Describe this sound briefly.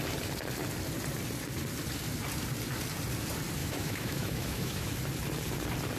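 Heavy rain pouring steadily and drumming on an umbrella overhead, with a few sharper taps standing out.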